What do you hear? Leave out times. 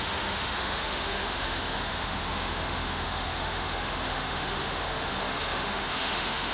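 Train at a station with a steady low mechanical hum.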